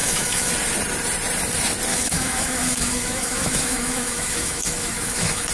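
A honeybee buzzing faintly, with a few light clicks, the two clearest near the end, as a plastic uncapping fork meets the wax comb.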